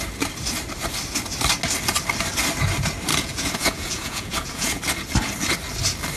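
A deck of playing cards handled and sorted through by hand: faint, irregular clicks and slides of card edges against each other.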